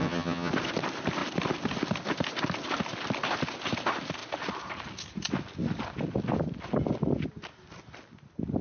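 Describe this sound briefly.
Running footsteps on dirt and rattling gear.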